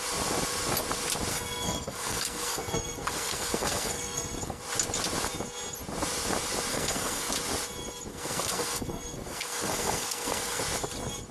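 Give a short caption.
Table saw running with a steady hum while short wooden boards are ripped one after another. The noise swells with each cut and falls back between them, with sharp knocks of wood pieces on the saw table.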